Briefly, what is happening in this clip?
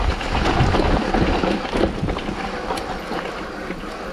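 Mountain bike descending a rough trail at speed: tyres running over dirt and stones with a constant rattle of chain and frame, and wind buffeting the microphone.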